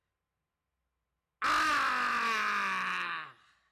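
A loud, drawn-out yell from a man's voice. It starts about one and a half seconds in, slides steadily down in pitch for about two seconds, then fades out.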